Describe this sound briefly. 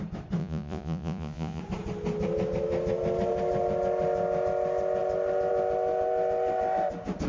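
C12-class steam tank locomotive pulling away with a train. Its exhaust chuffs grow louder and quicker as it approaches.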